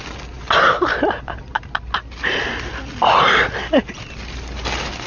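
Plastic-wrapped packs of paper towels and toilet paper rustling and crinkling as they are handled and pushed, with two short bursts of rustling and a few sharp crackles.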